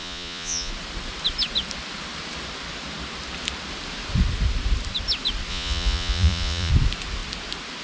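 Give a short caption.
Small songbirds giving a few short, scattered chirps.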